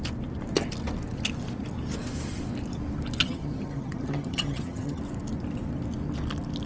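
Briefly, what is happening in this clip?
Close mouth sounds of eating a soft, cheese-stuffed toast: quiet chewing with a handful of short wet smacks and clicks, over a steady low hum.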